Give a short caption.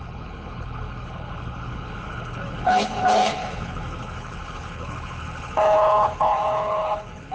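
Fire engines passing with their sirens going: several quick rising siren whoops, a stretch of siren stepping back and forth between two pitches, and repeated air horn blasts.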